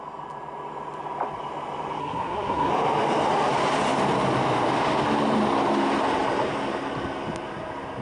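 CrossCountry Class 170 Turbostar diesel multiple unit passing close by: the noise of its engines and wheels on the rails builds, peaks for about three seconds, then fades away.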